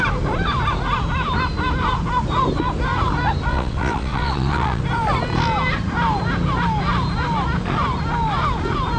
Gulls and Swans - Severnside, Worcester, UK
Recorded on the cathedral side of the river. The swans from the sanctuary across the river swim between these two sites according to who is feeding the most bread.